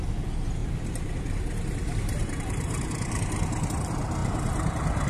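Steady engine rumble of motor vehicles, swelling a little in the second half and cutting off suddenly at the end.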